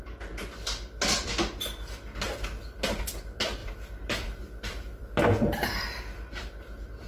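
Kitchen handling clatter: scattered clicks and knocks, then a louder clunk about five and a half seconds in as a wire cooling rack is set down on a silicone baking mat on the stovetop.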